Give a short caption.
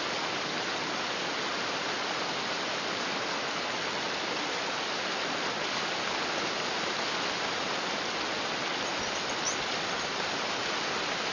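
Shallow stream flowing over stones and pebbles: a steady, even rush of water.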